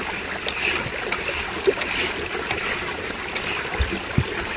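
Water flowing steadily, with two soft low thumps about four seconds in.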